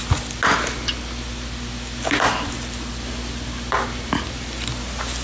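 A handful of brief, soft scrapes and taps of a paintbrush pulling and dabbing oil paint on a canvas panel, over a low steady hum.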